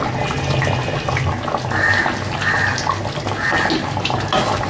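Thick fish curry gravy bubbling at a simmer in a wok, with a spatula stirring through it and scattered small pops and clicks.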